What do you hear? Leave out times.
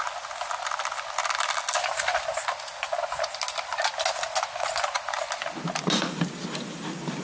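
Irregular light clicks, taps and rustling of handwork on the car.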